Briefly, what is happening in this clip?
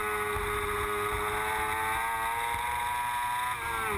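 Yamaha R6 race bike's inline-four engine at high revs, heard onboard with wind rush.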